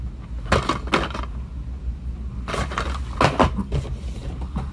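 Plastic DVD cases being handled and set down: several short clacks and scrapes, the loudest about three and a half seconds in.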